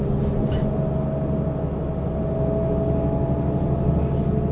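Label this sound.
bus engine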